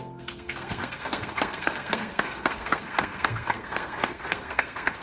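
The last piano notes die away, then applause starts about half a second in: many hands clapping.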